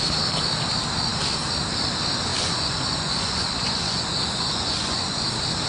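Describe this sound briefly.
Crickets chirping steadily in a high, pulsing chorus, with a few faint taps and rustles from hands making lettuce wraps of raw fish.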